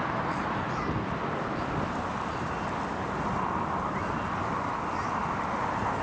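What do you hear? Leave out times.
Steady airport ambience: a constant roar of distant jet engines and road traffic.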